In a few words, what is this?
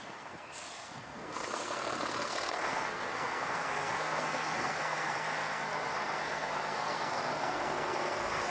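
bus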